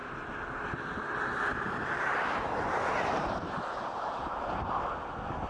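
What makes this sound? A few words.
wind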